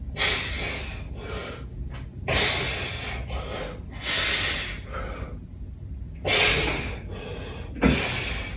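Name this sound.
breathing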